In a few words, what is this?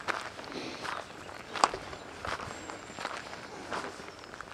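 footsteps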